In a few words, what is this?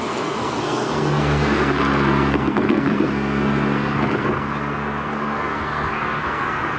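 car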